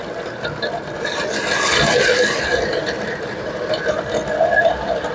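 Vintage Lionel O-gauge electric train running on three-rail track: metal wheels rattling and clicking along the rails over a steady whine. It swells louder about two seconds in.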